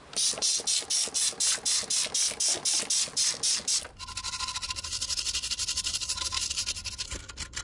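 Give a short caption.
Stiff brush scrubbing a soapy, rusty jack housing during degreasing.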